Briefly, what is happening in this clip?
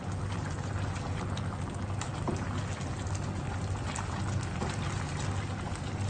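Coconut cream simmering and bubbling in a pan over a gas burner, with a steady low hum underneath. A wooden spatula stirring the crabs and prawns gives a few light knocks against the pan.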